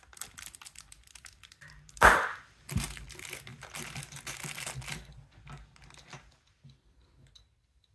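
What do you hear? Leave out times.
Plastic toy parts being handled and set down, with scattered clicks and knocks and the crinkle of a small plastic parts bag.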